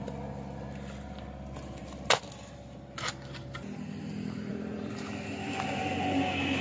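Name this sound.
shovel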